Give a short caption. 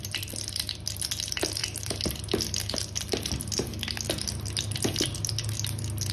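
Desi ghee melting in an aluminium kadhai over a gas flame, with faint irregular crackles and pops from the hot ghee over a low steady hum.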